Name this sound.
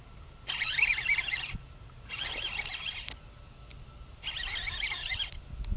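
fishing reel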